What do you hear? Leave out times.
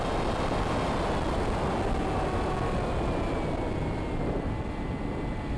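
The electric motor and propeller of a foam FPV flying wing whine steadily over wind rush, heard from the onboard camera.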